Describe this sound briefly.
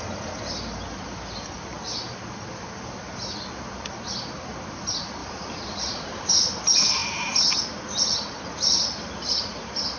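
House sparrow chirping.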